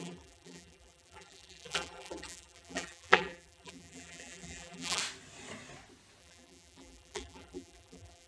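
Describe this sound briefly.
Glued wooden strips knocking and clattering against each other and the wooden workbench as they are stacked and squared into a laminated block, with scattered sharp knocks and some rubbing.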